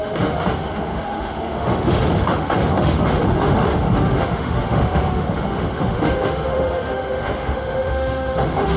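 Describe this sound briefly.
Hankyu electric train running, heard from inside the front car.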